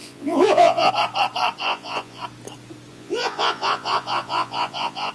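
Laughter: two bouts of quick, repeated pulsed syllables, about five a second, the first starting about half a second in and the second about three seconds in.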